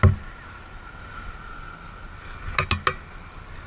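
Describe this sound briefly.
Handling noise from a parachute canopy and its lines being gathered up by hand.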